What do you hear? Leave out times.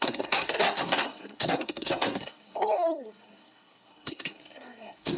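Two Beyblade Metal Fusion spinning tops, Lightning L-Drago and Storm Pegasus, battling in a red plastic stadium, their metal wheels clacking against each other and the bowl in repeated sharp bursts.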